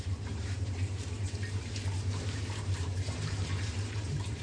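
A gloved hand squeezes and mixes chopped onion and green chilies with salt in a bowl, making soft, wet squishing and rustling with small irregular ticks, over a steady low hum.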